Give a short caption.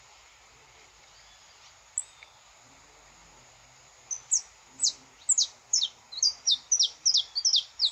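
Saffron finch (canário-da-terra) singing.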